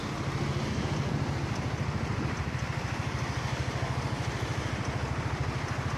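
A vehicle engine running steadily with a fast, even low pulse, over a constant hiss of road and wind noise.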